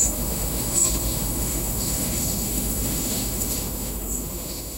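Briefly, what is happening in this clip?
Wild birds chirping faintly, short high calls scattered through a steady outdoor background of low rumble and hiss.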